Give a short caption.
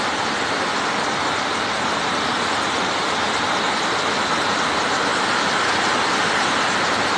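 Heavy hail and rain pouring down in a hailstorm, a loud, dense, steady hiss.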